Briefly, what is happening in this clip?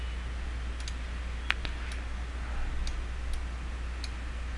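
Scattered, irregular clicks of a computer mouse and keyboard, over a low steady hum.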